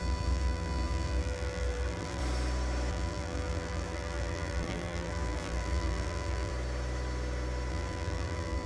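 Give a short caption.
John Deere 1025R compact tractor's three-cylinder diesel engine running at a steady speed as the tractor drives along.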